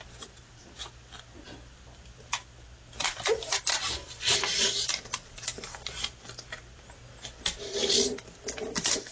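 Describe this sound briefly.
A sheet of colored origami paper rustling and crinkling as it is handled and creased into a gate fold, both sides folded in to the centre line. It comes in irregular spells with short pauses between.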